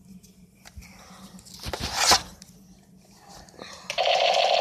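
A brief loud rustle about two seconds in, then a battery-powered toy minigun starts up about four seconds in with a steady motorised whirring buzz that keeps going.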